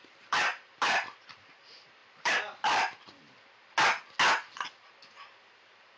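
French bulldog puppy barking: six loud, sharp barks in three quick pairs, with a fainter yap after the last pair.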